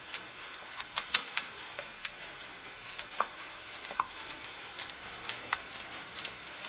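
Irregular light metallic clicks and taps from hand work on the pulleys, as the idler pulley's bolt is fitted and started by hand.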